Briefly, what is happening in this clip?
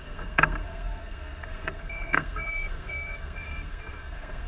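Wind rushing over the camera microphone on a hang glider in flight: a steady low rumble with frequent short rattles and flutters from the sail and frame.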